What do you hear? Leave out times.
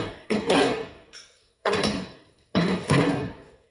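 Hand tools and a cordless drill set down one after another on a plastic folding table: about eight separate clunks and clatters, each dying away quickly.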